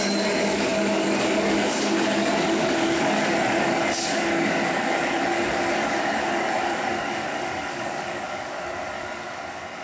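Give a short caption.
PolRegio EN57 electric multiple unit rolling out past the platform: a steady motor hum over wheel-on-rail noise, with a few sharp clicks.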